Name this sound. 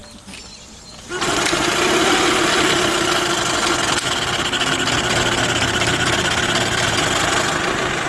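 outboard motor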